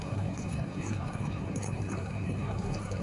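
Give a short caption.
Thin stream of tap water running steadily into a ceramic sink.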